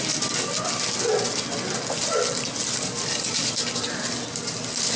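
Golden retriever puppies' paws scrabbling over loose gravel and dry leaves, a quiet, irregular patter of small crunches and rustles, with two brief faint squeaks about one and two seconds in.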